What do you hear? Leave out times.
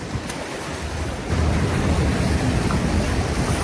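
Waves washing against the rocks of a jetty, with wind buffeting the microphone.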